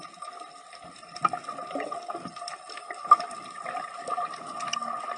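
Muffled underwater sound heard through a camera's waterproof dive case: water moving around the case with scattered clicks and crackles over a steady hum. A sharp click sounds just under three and a half seconds in, and a low steady drone comes in near the end.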